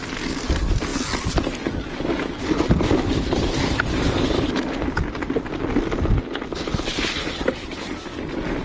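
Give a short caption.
Electric mountain bike descending a wet, muddy gravel trail: tyres rumbling over the rough ground, the bike rattling, and wind on the microphone.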